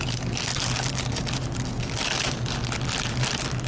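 Clear plastic bag crinkling in irregular bursts as small plastic ramp pieces are handled and pulled out of it, loudest just past the middle.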